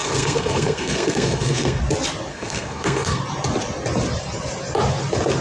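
Hand mixing glutinous rice flour and water into dough in a plastic tub: soft squishing and rustling, with scattered light clicks and taps as the fingers and knuckles hit the plastic.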